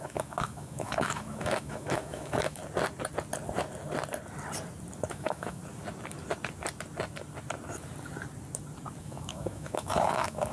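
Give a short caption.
Chalk coated in wet clay paste being bitten and chewed: a run of crisp crunches and crackles.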